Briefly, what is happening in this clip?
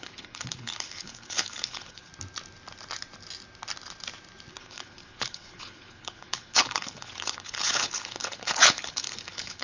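Plastic wrapping on a trading-card box being torn and crinkled by hand. The crackling is irregular.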